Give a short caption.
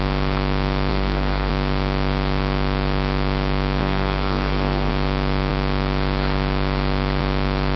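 A steady, unchanging electrical hum with a buzzy stack of overtones.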